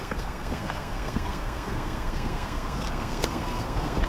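Footsteps of two people walking on a concrete sidewalk, hard heels clicking in an uneven pattern, the steps growing louder near the end, over a low steady rumble.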